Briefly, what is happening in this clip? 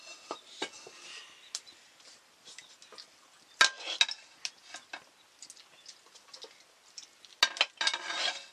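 A utensil stirring and scraping food in a cooking pot, with many scattered clinks and knocks of metal on metal and a few longer scraping strokes.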